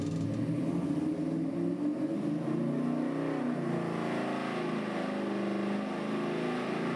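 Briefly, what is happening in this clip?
Ford 408 Windsor stroker V8 with MSD Atomic EFI making a dyno pull under load: it climbs steadily from idle to over 4,000 rpm.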